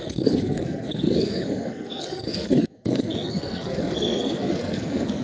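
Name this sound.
eaglet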